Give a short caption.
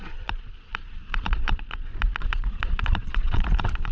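Downhill mountain bike ridden fast over a rough dirt and gravel trail: a constant dense clatter of tyres on stones and the bike's chain and frame rattling, over a steady low rumble.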